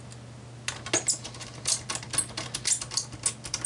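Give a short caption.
Small Phillips screwdriver driving the heatsink screws back into an Acer Aspire 5 A514-54 laptop.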